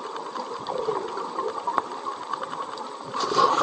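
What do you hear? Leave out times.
Scuba diver's breathing heard underwater.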